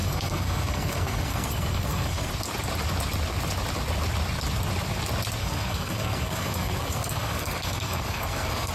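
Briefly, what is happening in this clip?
Steady rain falling.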